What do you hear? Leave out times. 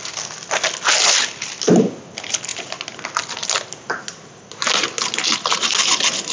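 Plastic bag of brown sugar crinkling and rustling as it is handled and tipped into a measuring cup.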